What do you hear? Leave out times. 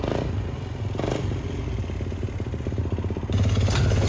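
2021 Kawasaki KX450 dirt bike's single-cylinder four-stroke engine running under throttle as the bike is ridden in a wheelie.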